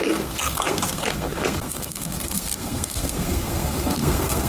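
Close-miked crackling and clicking of clear edible ice blocks being handled: sharp clicks over the first two seconds, then a dense, fine, steady crackle.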